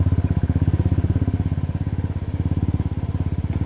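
Motorcycle engine running at low speed as the bike is ridden slowly, an even, rapid low beat, about ten pulses a second, holding steady throughout.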